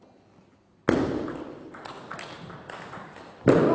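Table tennis rally: the celluloid ball clicking sharply off bats and table in quick succession, after about a second of dead silence. Loud voices cut in near the end.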